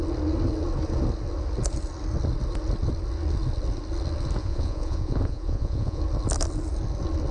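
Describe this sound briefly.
Steady wind rush and tyre-on-road noise picked up by a bicycle-mounted camera while riding at speed, with a few brief sharp knocks.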